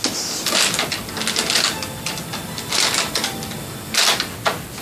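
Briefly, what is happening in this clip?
Crumpled brown packing paper crackling and rustling as a cat shifts, turns and climbs around on it.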